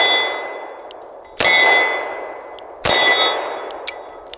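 Smith & Wesson Model 19 Carry Comp .357 Magnum revolver with a ported barrel fired three times, about a second and a half apart, the first right at the start. Each shot is followed by the ringing clang of a steel target plate being hit.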